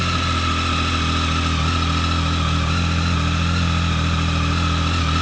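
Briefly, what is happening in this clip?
2016 Triumph Speed Triple 1050's 1050cc three-cylinder engine, breathing through an Arrow aftermarket silencer, idling steadily just after a cold start.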